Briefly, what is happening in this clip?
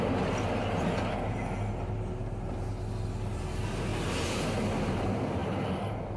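Heavy trucks labouring up the mountain road pass close by in the opposite lane, heard through an open cab window over a steady low drone.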